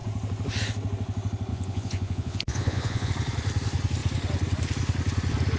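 Motorcycle engine running at a steady idle. It breaks off briefly about two and a half seconds in and then comes back louder.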